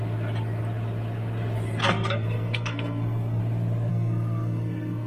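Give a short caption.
Hyundai Robex 27Z-9 mini excavator's diesel engine running steadily while the machine works.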